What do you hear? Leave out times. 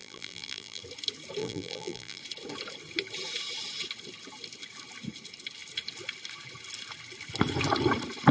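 Scuba diver breathing through a regulator underwater.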